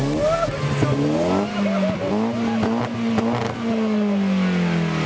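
Nissan S13 hatchback's engine revved while stationary, heard at the exhaust: the pitch rises quickly, climbs again and is held high through the middle, then falls back smoothly near the end.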